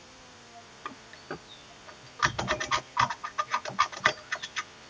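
Screwdriver tip scraping the green solder mask off cracked copper traces on a printed circuit board: faint, rapid scratching strokes that start about halfway in, exposing the traces for re-soldering.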